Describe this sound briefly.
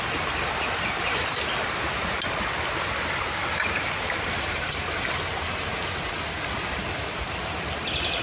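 Outdoor ambience: a steady faint rush, like running water from a stream, with brief bird chirps and a few sharp clicks.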